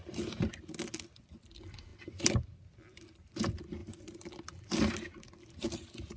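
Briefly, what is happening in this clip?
Crunchy bead-filled slime being poked, pressed and squeezed by fingers, giving dense, irregular crunching and crackling clicks.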